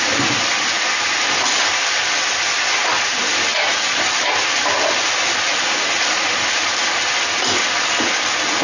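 Diced courgette, garlic and flaked salt cod frying in a pan, a steady sizzle with a few sharp clicks scattered through it.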